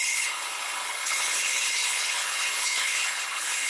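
Circular saw on a guide rail cutting closely spaced kerfs across a plywood panel, the relief cuts that let the plywood bend to a curved hull. A steady motor whine runs under the cutting noise, and the cutting noise swells and eases a few times.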